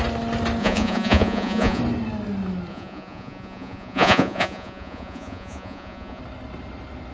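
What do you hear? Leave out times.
Mack LR garbage truck's diesel engine revved to a steady raised speed to drive the Heil 5000 rear-loader packer, with crackling and snapping of bulky junk being crushed in the hopper.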